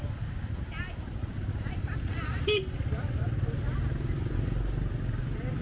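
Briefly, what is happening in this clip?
Small motorbike engine running as it rolls slowly through a busy street market, under a steady low rumble, with other scooters and people's voices around it.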